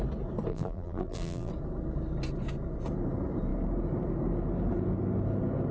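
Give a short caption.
Heavy truck's diesel engine running steadily, heard from inside the sleeper cab as the truck drives off, slowly getting louder.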